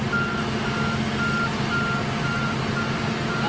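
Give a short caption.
Heavy diesel machinery of a cold-in-place asphalt recycling train and its Cat asphalt paver running steadily.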